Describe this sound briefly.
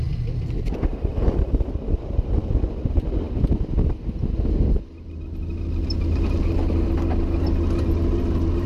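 Truck engine running while driving.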